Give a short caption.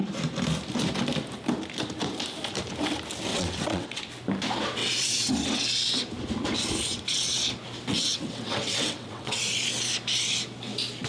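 Marker scratching across corrugated cardboard in a run of short strokes as letters are drawn.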